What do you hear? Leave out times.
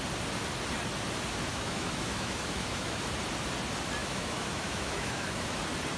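The Rhine Falls heard close up: a loud, steady roar of water crashing and churning.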